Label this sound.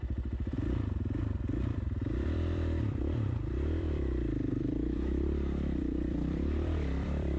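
dirt bike engine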